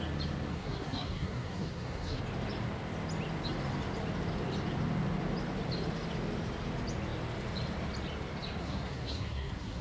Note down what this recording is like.
In the temple square, Birds singing, Traffic Sound, Zoom H2n MS +XY